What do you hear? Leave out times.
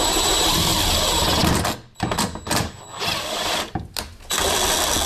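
Cordless DeWalt 20V drill boring holes up through the sheet-metal underside of a car hood.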